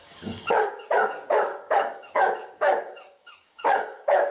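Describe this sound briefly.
Golden retriever barking at a battery-powered toy dog.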